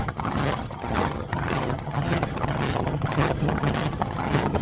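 Wind buffeting an action camera's microphone: a loud, rough noise that surges and dips unevenly.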